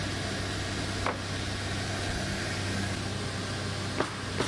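CNC router running steadily as it cuts MDF panels, a constant machine noise with a low hum. A few sharp knocks sound over it, once about a second in and twice near the end.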